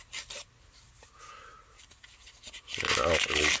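Soft rustling and a few light ticks of a paper mailing envelope being handled, then a man starts talking near the end.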